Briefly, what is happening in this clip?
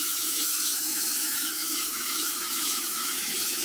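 A steady stream of running water rinsing out an aluminum Afghan Kazan pressure cooker.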